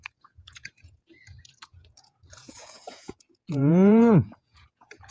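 People chewing and eating spicy noodles, with small wet clicks and crackles of chewing and forks, and a brief hiss about two and a half seconds in. About four seconds in comes a short wordless voiced sound that rises and falls in pitch.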